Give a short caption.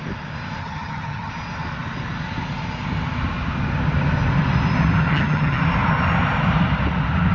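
Twin rear-mounted Rolls-Royce AE 3007 turbofans of an Embraer ERJ-145-family regional jet, running as it lines up on the runway.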